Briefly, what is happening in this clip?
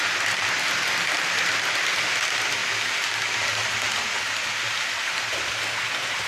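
H0-scale Roco model intermodal freight train running past on the layout track: a steady rolling hiss of wheels on rail with a low motor hum.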